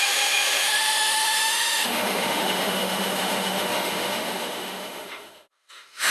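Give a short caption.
Hand file rasping across a blue handle-scale blank clamped in a bench vise, in quick repeated strokes, in three runs with short pauses between them.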